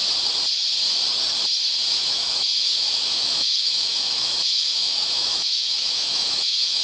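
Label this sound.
bird flock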